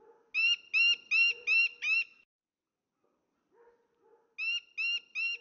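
Rufous woodpecker calling: two runs of five quick high notes, about three a second, the second run beginning a little past halfway.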